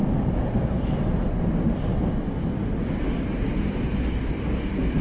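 Moscow metro 81-765/766/767 "Moskva" train running through a tunnel, heard from inside the passenger car: a steady rolling rumble with a few light clicks.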